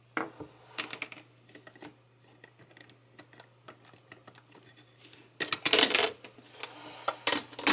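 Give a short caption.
Plastic LEGO bricks clicking and knocking as the heart-shaped red brick cover is handled and pulled off the engine model by hand: scattered single clicks.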